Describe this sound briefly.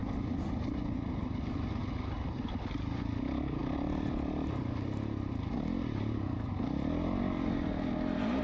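Off-road dirt bike engine running hard under the rider, rising and falling in revs as the throttle is worked over rough desert trail.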